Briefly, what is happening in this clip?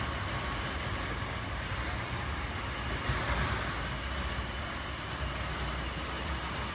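Steady airport apron noise.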